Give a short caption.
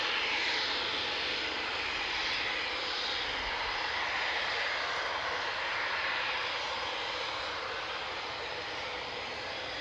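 Eurofighter Typhoon's twin EJ200 turbofan engines whining and hissing at taxi power as the jet rolls along. The sound holds steady in loudness, its tone slowly sweeping up and down as the aircraft moves.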